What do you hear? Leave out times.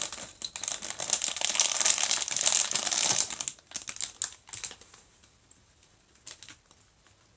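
Thin clear plastic packaging bags crinkling and crackling as they are handled.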